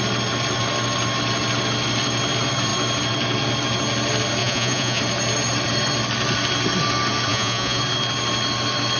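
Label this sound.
power tool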